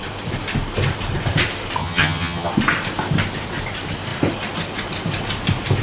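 Six-week-old puppies moving about, with faint, irregular light clicks and taps; the sharpest tap comes about two seconds in.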